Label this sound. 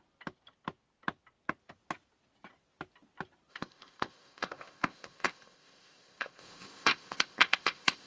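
hammering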